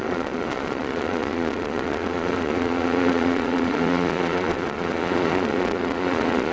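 Car being driven along a road: steady tyre and road noise with the engine's hum underneath, its pitch shifting about three and a half seconds in.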